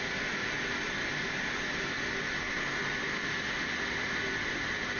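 Steady, even rushing noise of a running fan or air blower, with no other sound over it.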